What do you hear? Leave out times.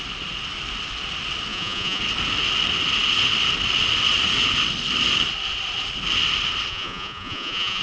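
Skis sliding on packed snow with wind rushing over the microphone: a steady hissing rush that grows louder and dips several times. There are a few brief sharp clicks along the way.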